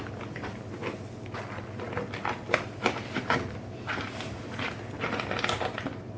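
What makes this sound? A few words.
plastic bag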